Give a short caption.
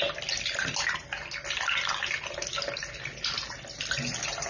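Bathroom sink tap running in a thin stream, water splashing and dripping irregularly as it pours over a small wet animal and a hand into the basin.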